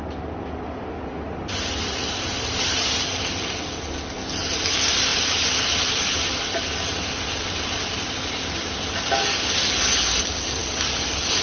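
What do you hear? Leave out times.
Beef steak sizzling as it sears in a cast iron skillet.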